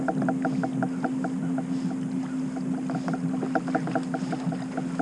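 Fishing reel being cranked to retrieve a jerkbait: a quick, even run of clicking ticks that stops and starts briefly, over a steady low hum.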